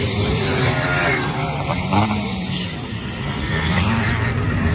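Pre-1984 500cc motocross motorcycles racing on a grass scramble track, engines revving up and down in the distance. The engines dip a little about three seconds in and grow louder again near the end.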